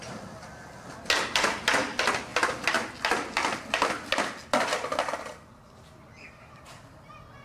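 Skateboard rolling down a flight of concrete stairs, its wheels clacking hard on each step edge: about ten sharp hits at two to three a second, starting about a second in and stopping about five seconds in.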